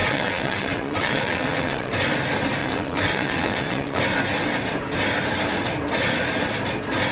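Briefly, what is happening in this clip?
Line-shaft-driven metal lathe taking a roughing cut on a casting for steam-engine piston rings.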